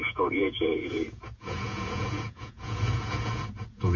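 Car FM radio scanning the band: a talk station (HRT-HR 1) comes in with thin, band-limited speech for about a second and a half, then the tuner steps on and gives stretches of static hiss broken by brief mutes between frequencies.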